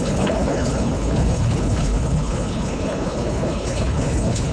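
R32 subway car running on the rails, heard from inside the leading car: a loud, steady rumble of wheels and running gear, with occasional light clicks.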